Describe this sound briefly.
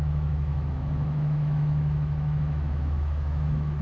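Steady low engine drone.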